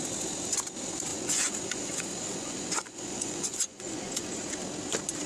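Clicks and knocks of an open aluminium power-supply case being handled and turned over on a tabletop, with a cluster of louder knocks near the end.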